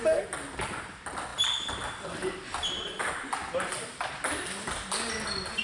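Table tennis balls being struck by bats and bouncing on tables at several tables at once: a steady scatter of irregular sharp clicks, some with a brief high ping.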